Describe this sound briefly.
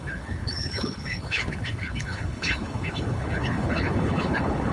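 A flock of seabirds calling over the sea.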